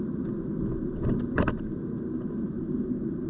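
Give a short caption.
Steady low rumble of a car's engine and tyres on the road, heard from inside the cabin while driving along a city street.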